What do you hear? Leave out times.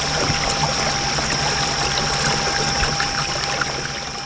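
Insects keep up a steady, high-pitched drone.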